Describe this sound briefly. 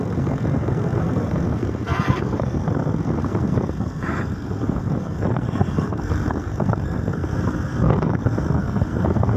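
Steady rumble of wind on the microphone and road noise from riding in a moving vehicle along a highway.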